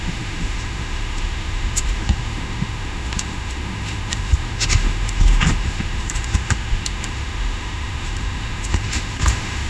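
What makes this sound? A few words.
tablet handling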